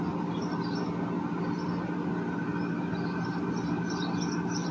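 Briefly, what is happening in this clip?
Steady low mechanical hum, with faint, scattered high chirps over it.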